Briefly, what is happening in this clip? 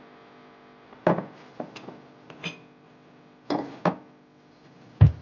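Ceramic mugs being set down one after another on a stone countertop: a series of sharp clinks and knocks.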